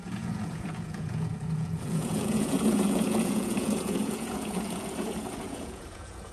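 Water from a garden hose jetting into a plastic watering can, a steady rush with a low hum that swells about two and a half seconds in and fades near the end.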